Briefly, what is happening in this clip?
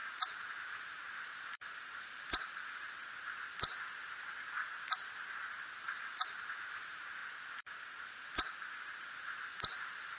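Red bat calls.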